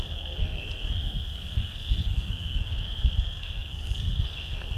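A steady, high-pitched chorus of frogs calling in the woods, blending into one continuous trilling band, with an uneven low rumble beneath.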